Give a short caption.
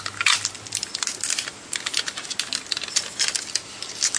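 Adhesive tape being peeled off and pressed around a lithium-polymer battery pouch: irregular crinkling and tearing with sharp handling clicks.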